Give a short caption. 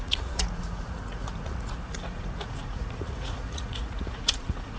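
Close-miked biting and chewing of crispy breaded fried calamari, with many irregular sharp crunches and crackles, alongside softer chewing of fried salmon and rice.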